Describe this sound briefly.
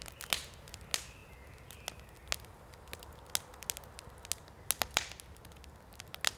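Wood fire crackling in a fire pit, with frequent sharp, irregular pops. Faint animal calls come in now and then behind it.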